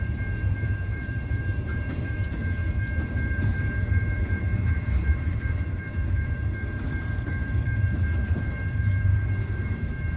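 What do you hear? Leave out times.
Double-stack intermodal well cars rolling slowly past on the rails with a steady low rumble. A steady high-pitched tone rings above it throughout.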